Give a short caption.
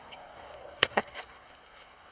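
Light wooden beehive frame parts knocking and clacking against each other and the workbench as they are handled and set out, a string of irregular sharp knocks.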